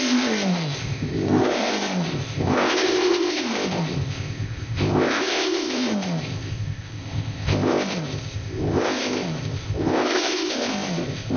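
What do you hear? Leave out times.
Honda CBR1100XX Super Blackbird's inline-four engine, standing still, revved through a stainless oval Mass aftermarket exhaust. There are about a dozen throttle blips, each a quick rise in pitch and a slower fall back to a steady idle.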